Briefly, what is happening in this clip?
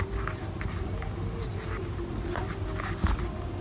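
Fidget toys being handled: about six short, sharp clicks or pops at irregular intervals.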